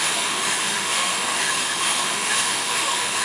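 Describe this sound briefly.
Small drum coffee roaster running mid-roast: beans rattling steadily in the turning drum over the hum of its fan and burner.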